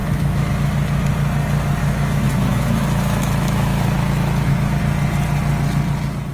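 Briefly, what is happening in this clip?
Walk-behind gyrobroyeur (rotary brush mulcher) engine running steadily under load while it cuts through tall dry grass and brush.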